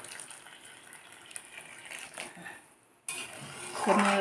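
Water being poured from a steel saucepan into curry in a steel kadai, faint. About four seconds in, a metal ladle scrapes and stirs against the steel pan, much louder, with a ringing tone.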